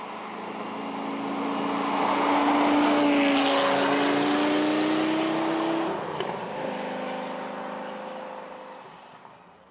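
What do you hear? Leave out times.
A car approaching along the road.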